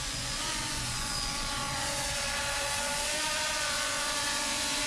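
The Helion 10, a 10-inch 6S FPV quadcopter, with its motors and propellers whirring steadily as it comes down to land. The whirr is a rushing hiss with several held tones whose pitch wavers slightly as the throttle is eased.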